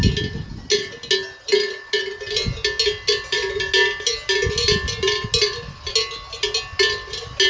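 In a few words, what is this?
cowbell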